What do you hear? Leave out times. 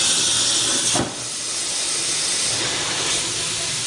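Plasma torch of a Baileigh PT-22 CNC plasma table cutting steel plate: a loud, steady hiss of the arc and cutting air.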